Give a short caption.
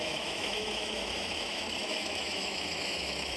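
Scale RC model IFA truck running as it crawls up a dirt slope: a steady engine drone that does not let up.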